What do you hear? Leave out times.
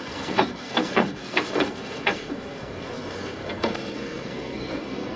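Metal clinks and knocks of a spanner and steel fittings as a tow bar is clamped to a truck's front bumper.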